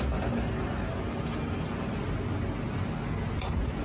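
Steady background noise with a low rumble, and a single sharp click about three and a half seconds in.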